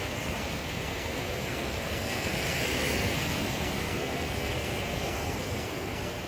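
Sea surf breaking and washing up a sandy beach: a steady rushing wash that swells a little midway and eases near the end.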